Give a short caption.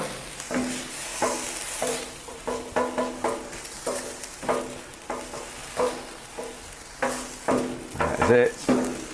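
Food sizzling on the hot plate of a Pit Boss griddle.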